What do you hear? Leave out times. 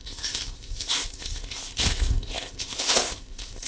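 A foil trading-card pack wrapper being torn open and crinkled by hand, in a series of short, sharp rips and crackles.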